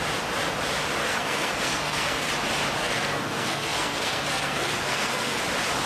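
Sponge scrubbing back and forth across a painted canvas: a rhythmic rubbing of about two to three strokes a second, which stops near the end.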